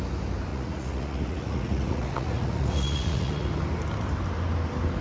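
City street traffic, a steady low rumble of passing cars, mixed with wind buffeting the microphone while moving along the road.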